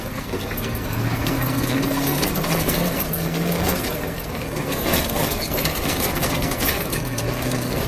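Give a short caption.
Off-road rally vehicle's engine heard from on board, its pitch climbing several times as it accelerates up through the gears over rough grass, with a steady run of knocks and rattles from the bumpy ground.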